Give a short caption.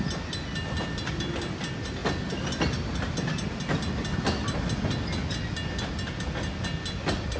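Freight train of tank cars rolling through a level crossing, wheels clattering on the rails, while the crossing's Griswold mechanical bell rings on in quick, even strokes with a flat, dull tone, the bell being worn flat but still working.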